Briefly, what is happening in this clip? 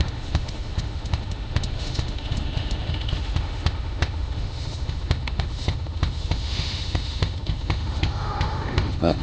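Steady low wind rumble on the microphone over trials motorcycle engines running on the practice ground.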